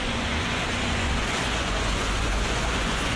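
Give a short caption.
Road traffic on a wet street: tyres hissing on the rain-soaked tarmac, growing steadily louder as vehicles approach.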